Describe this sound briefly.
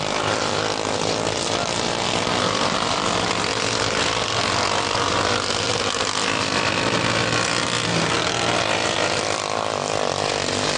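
Engines of modified mini dwarf race cars running on a dirt oval, revving up and easing off over and over as the cars circle the track.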